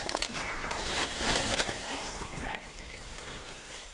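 Paper crumpling and dry grass and brush rustling as paper is stuffed into the base of a heap of dead branches, full of small crackles and clicks. It thins out over the last second or two.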